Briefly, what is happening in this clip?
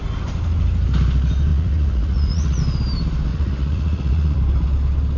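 Hero Honda motorcycle engine running steadily at cruising speed.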